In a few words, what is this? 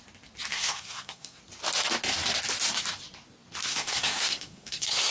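plastic bag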